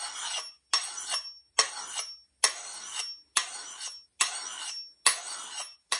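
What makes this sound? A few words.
sharpening stone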